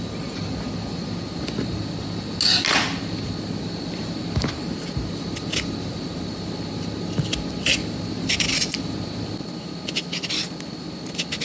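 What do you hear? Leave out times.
Kitchen knife knocking on a cutting board and slicing through cucumber, in irregular sharp knocks.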